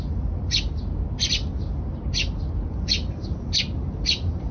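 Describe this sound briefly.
Eurasian tree sparrow chirping over and over in a steady rhythm.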